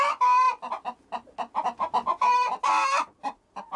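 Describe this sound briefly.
Chickens clucking in a coop: a steady run of short calls.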